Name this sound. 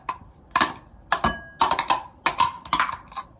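food chopper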